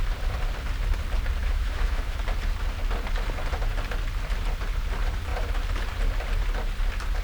Recordings in the Garage, Malvern, Worcestershire, UK - Rain Jet Mouse
At 3am. a high jet passes as light rain begins. A few paces away the mouse trap in the shed is triggered. The jet continues and the rain falls.
Recorded overnight inside the open garage with a MixPre 6 II and 2 x Sennheiser MKH 8020s
England, United Kingdom, 28 July, 03:02